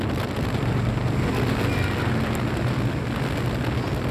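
Vehicle travelling along a road: a steady low engine drone with road and wind noise.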